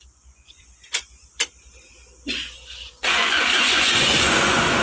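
Two sharp clicks, then a little over three seconds in the freshly overhauled engine of a Mitsubishi Strada Triton starts abruptly and settles into a steady idle.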